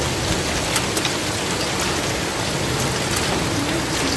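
Heavy rain and hail falling steadily, with scattered sharp ticks of stones striking hard surfaces.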